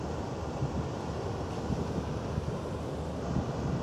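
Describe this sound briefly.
Steady wind rushing over the microphone on the open deck of a cruise boat under way, with the boat's low running noise beneath it.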